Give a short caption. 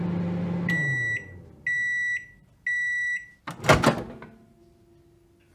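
Microwave oven running with a steady low hum that winds down as the cycle ends.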